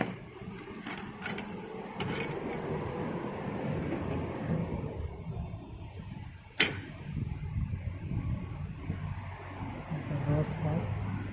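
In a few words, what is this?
hand tools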